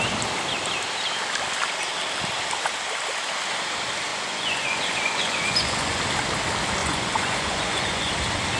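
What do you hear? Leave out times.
Carp splashing and churning the water as they spawn in shallow flooded grass.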